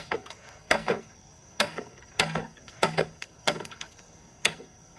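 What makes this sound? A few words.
wood chopping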